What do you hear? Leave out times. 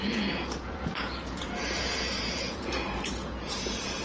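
Two people eating by hand, with noisy sniffing and heavy breathing through the nose, as when eating very spicy food.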